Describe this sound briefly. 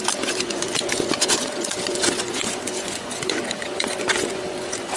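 Light, irregular clicks and taps of thin plywood case panels being handled and pressed together, tab into slot, around a small circuit board. A faint steady two-tone hum runs underneath.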